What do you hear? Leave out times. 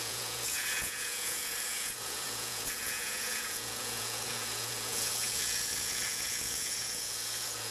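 Belt sander with an 80-grit belt rough-grinding the profile of a steel knife blade: a steady motor hum under a harsh grinding hiss that shifts as the blade is pressed and moved on the belt.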